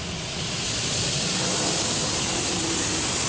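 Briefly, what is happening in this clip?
Belanger Kondor KL2 automatic car wash spraying water over the car as its gantry moves past, heard from inside the car as a steady rushing hiss over a low machine hum.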